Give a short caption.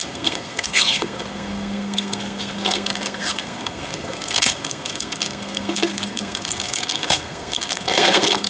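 Adhesive tape being pulled off its roll and pressed around a lithium-ion polymer pouch battery: intermittent ripping and crinkling, with sharp clicks and knocks as the battery and roll are handled on a wooden bench.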